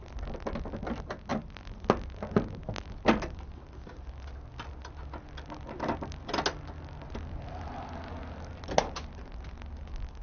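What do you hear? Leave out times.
Steel chain links clinking and metal knocking as a homemade welded-chain truck mirror bracket is pulled and adjusted by hand.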